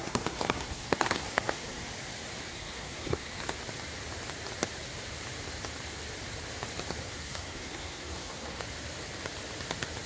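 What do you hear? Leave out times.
Steady hiss of rain falling, with scattered sharp ticks of drops landing close by.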